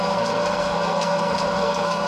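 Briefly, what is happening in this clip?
Ford 7610 tractor's four-cylinder diesel engine running steadily at working revs while it drives a PZ 300 rake rowing up grass.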